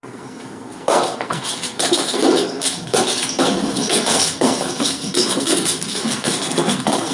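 Kittens' paws thumping and pattering on a wooden staircase: a string of irregular, sharp knocks about one or two a second.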